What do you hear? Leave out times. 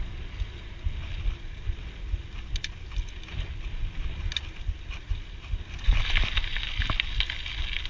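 Scott Genius mountain bike rolling along a wooden plank boardwalk: tyre noise and drivetrain rattle with a few sharp clicks, under wind rumble on the microphone.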